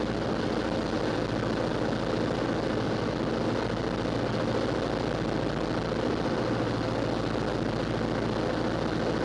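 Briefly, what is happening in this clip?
Diamond DA20's four-cylinder piston engine and propeller running steadily in flight, heard inside the cockpit as a loud, even drone.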